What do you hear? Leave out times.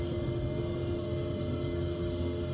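Steady drone of an airliner's rear-mounted jet engine heard inside the cabin during the climb after takeoff: a low rumble with a steady humming tone on top, unchanging throughout.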